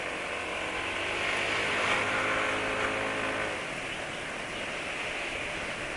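Yamaha scooter's engine running while riding in traffic, over steady wind and road noise. The engine hum grows a little louder in the middle and fades out about three and a half seconds in.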